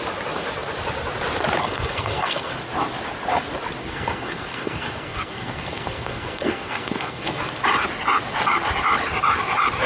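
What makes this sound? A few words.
dog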